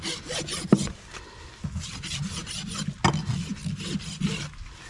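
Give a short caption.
Farrier's rasp filing a horse's hoof: repeated rough strokes across the hoof wall, broken by a few sharp knocks.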